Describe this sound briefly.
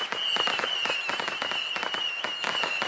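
Raccoon Fireworks 'A Million Missiles' 300-shot Saturn missile battery firing continuously: a rapid, dense stream of popping shots under a steady high whistle.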